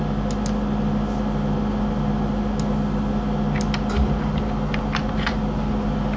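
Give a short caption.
Scattered clicks of a computer keyboard and mouse, a few at a time with gaps between, over a steady low electrical hum.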